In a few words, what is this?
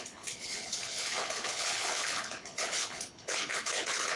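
plastic packet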